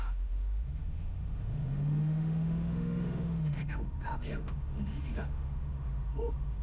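1974 Dodge Challenger engine running, with a rev that rises and holds for about two seconds from around two seconds in, then drops back. Voices talk over the engine in the second half.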